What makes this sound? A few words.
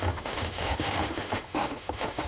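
hand polishing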